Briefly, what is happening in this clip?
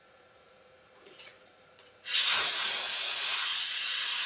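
CNC engraving spindle winding down.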